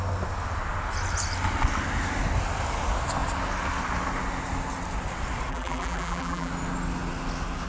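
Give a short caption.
Road traffic at an intersection: vehicles passing in several swells over a steady low rumble.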